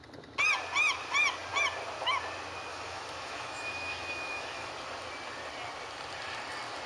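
A bird calls about six times in quick succession, sharp arched notes about a third of a second apart, about half a second in. Under and after it, a single-engine floatplane's engine and propeller run steadily as it touches down on the water.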